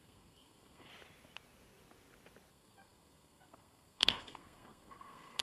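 One sudden loud sound about three and a half seconds in, then a steady whir with a few held tones, typical of a baitcasting reel being turned.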